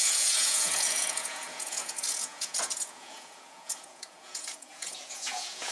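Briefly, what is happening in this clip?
Hose-bib drain valve on a well pressure tank line being opened.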